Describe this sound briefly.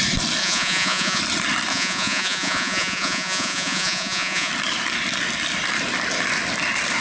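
Audience applauding.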